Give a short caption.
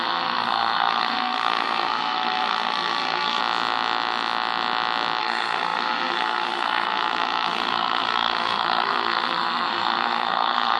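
AC TIG welding arc on aluminum, running steadily with the alternating-current frequency sound. The inverter is set somewhere between 60 and 80 hertz.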